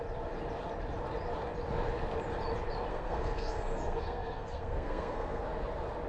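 Riding noise of a gravel bike, picked up by a bike-mounted camera: tyres rolling on a paved path with steady rumble and wind rush, under a constant hum.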